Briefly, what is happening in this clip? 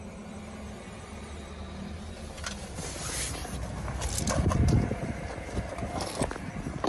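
Handling noise from a handheld phone as someone moves through a car's rear seat and climbs out: a low steady rumble.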